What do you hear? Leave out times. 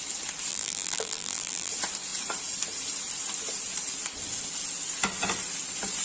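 Chopped onion, grated ginger, green chillies and curry leaves hitting hot oil in a nonstick frying pan and sizzling.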